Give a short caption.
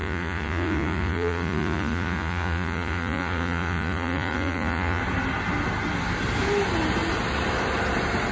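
Steady running noise of a locomotive-hauled electric passenger train at speed, heard from on board: an even rumble of wheels on rails and carriage without a distinct rhythm.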